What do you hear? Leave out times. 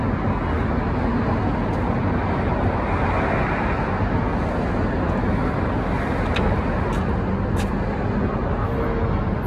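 Road traffic noise, a steady hum of cars with several louder swells as vehicles pass.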